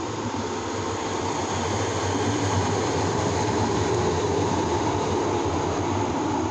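A vehicle passing out of sight, a wide rushing rumble with a low hum that swells to its loudest about halfway through and then fades.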